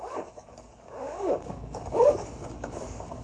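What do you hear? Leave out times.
Zipper on a fabric children's lunch bag being pulled, several short zip strokes.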